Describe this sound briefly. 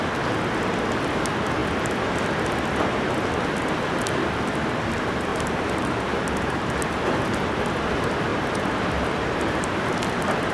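Heavy rain falling steadily in a dense, even hiss, with scattered sharp ticks of individual drops.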